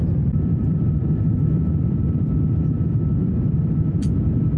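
Cabin noise of an Airbus A350-1000 in its climb after takeoff: a steady low rumble of the Rolls-Royce Trent XWB engines and airflow. A thin steady whine comes in about half a second in, and there is a short click near the end.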